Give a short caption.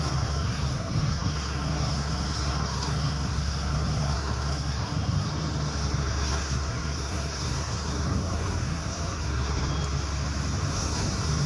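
Long-arm hydraulic excavator's diesel engine running steadily while the machine digs and lifts a bucket load out of a ditch.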